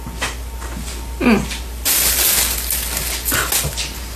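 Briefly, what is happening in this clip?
Mouth and chewing noises of someone eating sauced chicken feet with chopsticks.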